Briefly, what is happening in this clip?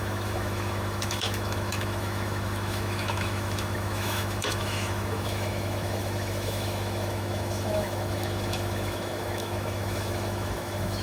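Steady low hum of the aquarium's running equipment with faint water noise. About five sharp, isolated knocks are heard: cichlids striking the magnetic glass cleaner against the tank glass.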